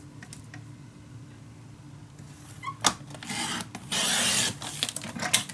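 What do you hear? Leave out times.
Sliding paper trimmer cutting patterned paper, several short hissing strokes of the blade carriage along its track, mixed with clicks and rustles of card being handled and positioned on the trimmer.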